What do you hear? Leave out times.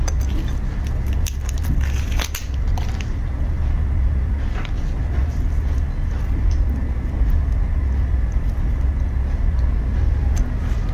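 Close-miked crackles and clicks of large red shrimp being handled and their shells pulled apart by hand. They are scattered irregularly over a steady low hum.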